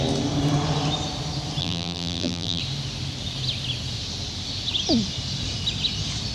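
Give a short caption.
Small birds chirping repeatedly in the trees over a steady outdoor background hum, with three short low sounds that fall in pitch.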